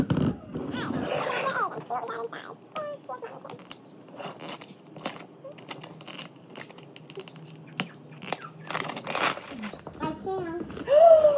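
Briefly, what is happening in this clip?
Plastic wrapping on a giant plastic toy egg crinkling in quick, irregular crackles as hands work it off the egg.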